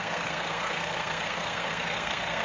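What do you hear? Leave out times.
Fire engine's engine running steadily at idle, a continuous low hum under an even noise.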